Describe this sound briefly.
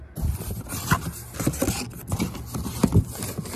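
Rustling, crinkling and scraping of a cardboard shipping box and crumpled brown packing paper as the box is opened and its contents are dug out, with many small clicks and knocks.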